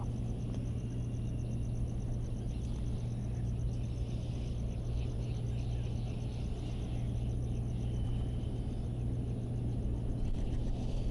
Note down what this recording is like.
Sand Island ...Midway Atoll ... Bonin Petrel calls and flight calls ... recorded in the dark sat on the path to the All Hands Club ... lavalier mics either side of a fur covered table tennis bat ... mini jecklin disk ... calls and bill clappering from laysan albatross ... calls from black noddy and white terns ... cricket ticking the seconds ... generators kicking in and out ...